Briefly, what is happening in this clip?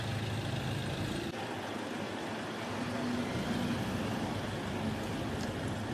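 Vehicle engine idling with road traffic passing, a steady low hum that cuts out and comes back abruptly several times.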